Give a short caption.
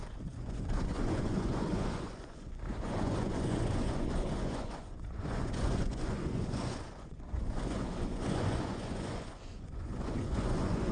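Skis scraping and carving over hard, crunchy snow, mixed with wind rushing on the microphone.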